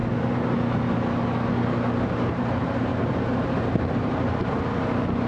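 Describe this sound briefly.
Jet boat engine running steadily at speed over a constant rush of noise.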